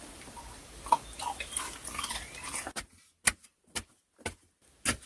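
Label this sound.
pickaxe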